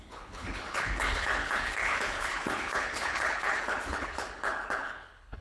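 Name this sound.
applause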